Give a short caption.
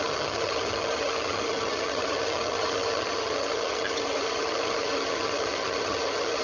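Steady whir of a kitchen range hood fan.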